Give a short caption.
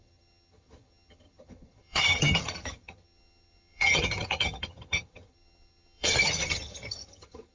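Glass bottles dropped one at a time into a glass recycling bottle bank, heard from inside the bin. Each one breaks against the glass already inside.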